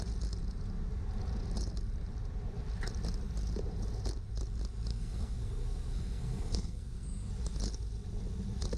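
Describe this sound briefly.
Wind rushing over a GoPro's microphone on a racing bicycle at speed: a steady heavy rumble, with frequent small clicks and rattles on top.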